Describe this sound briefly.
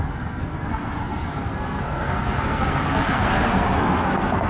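An SUV drives past close by on the street.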